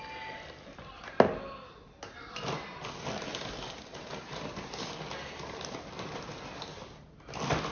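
Wire whisk stirring flour into an egg-and-oil base in a bowl for bread dough: a run of scraping and clicking against the bowl, with one sharp knock about one and a half seconds in and two brief pauses.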